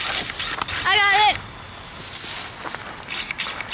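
An animal's single call, about a second in and lasting about half a second, over rustling outdoor background noise.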